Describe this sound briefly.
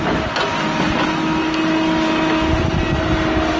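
Tracked forestry harvester's engine running steadily while its boom and head work through brush and logs.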